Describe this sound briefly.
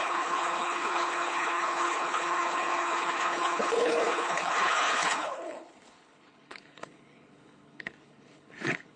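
A small handheld electric power tool's motor runs with a steady whine.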